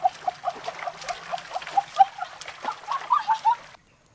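A frog calling in a rapid series of short, pitched croaks, about four a second, over the rush of a shallow rocky stream. Both cut off suddenly about four seconds in.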